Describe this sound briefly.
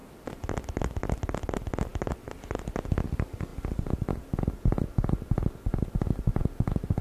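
Fingers rapidly scratching and rubbing the bumpy rubber surface of a squeaky rubber-chicken dog toy pressed close to the microphone: a dense, fast run of clicks and rubbing with heavy low handling thumps, and no squeak.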